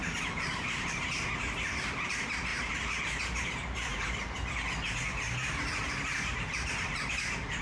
Malinovského nám., Brno-střed-Brno-město, Česko - Western jackdaws at sunset
A tree full of jackdaws in the city center of Brno.